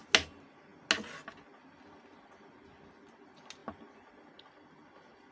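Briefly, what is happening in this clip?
Kitchen knife cutting spiny gourds (chathail) on a table: a handful of short, sharp knocks as the blade goes through and strikes the surface, spaced irregularly.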